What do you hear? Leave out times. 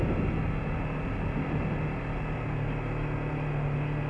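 Yamaha MT-03 motorcycle engine running at low town speed. Its pitch rises as it accelerates.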